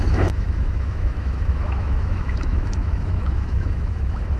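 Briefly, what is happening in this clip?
Wind buffeting the microphone outdoors, a steady low rumble.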